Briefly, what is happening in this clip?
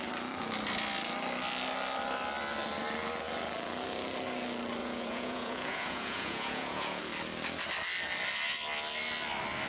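Historic road-racing motorcycles passing one after another, several at once at times, their engine notes rising and falling as they accelerate through the bend.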